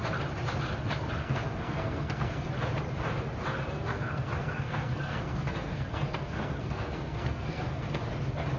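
Heavy loaded coal train hauled by an SY-class 2-8-2 steam locomotive, moving slowly on an incline: a steady low rumble with frequent irregular knocks and clatter from the wagons and running gear.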